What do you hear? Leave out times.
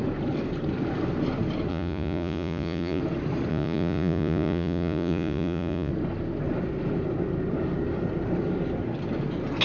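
Motor yacht's engines running at low speed as it idles out of the harbour, a steady low rumble with water noise.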